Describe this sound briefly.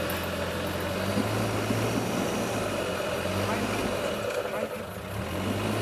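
Land Rover Discovery 1's 300Tdi turbo-diesel four-cylinder engine running at low revs as the truck crawls over rocks, the revs rising and falling with the throttle.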